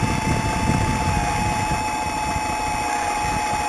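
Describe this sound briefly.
Miniature radio-controlled CAT 320 hydraulic excavator's hydraulic pump running with a steady high whine that dips briefly in pitch a few times as the arm and bucket work.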